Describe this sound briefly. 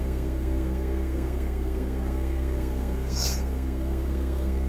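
Motorboat engine running steadily at an even pitch as the boat cruises along.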